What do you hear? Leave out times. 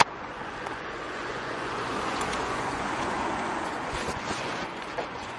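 Street noise of a passing car, swelling and fading.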